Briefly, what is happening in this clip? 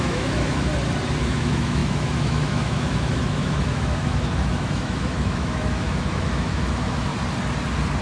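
A steady, unbroken low engine drone with a hiss over it, holding the same pitch throughout.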